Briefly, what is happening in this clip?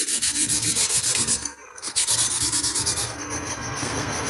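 Oil pastel rubbed back and forth across paper while colouring in, a continuous rubbing of quick short strokes.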